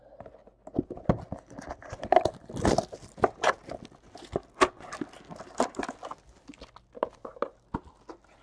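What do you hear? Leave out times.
Plastic shrink wrap crinkling and tearing as trading-card boxes are unwrapped, with cardboard boxes and foil card packs handled and set down in irregular bursts of rustles and clicks and a couple of short pauses.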